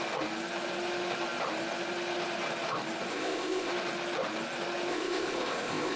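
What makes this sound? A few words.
blender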